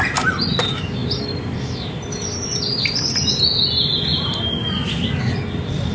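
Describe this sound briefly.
Birds chirping in short wavy calls.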